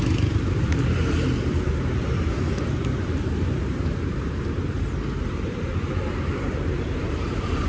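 Kawasaki D-Tracker 250's single-cylinder engine idling steadily while the bike stands still.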